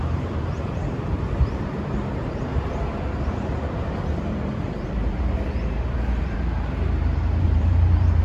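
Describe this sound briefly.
Road traffic.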